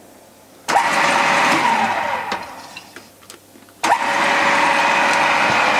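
Cylinder boring machine's motor started with a click about a second in, running briefly and then winding down. A second click just after four seconds starts it again, and it runs on steadily with a high whine as the boring bar is put into gear.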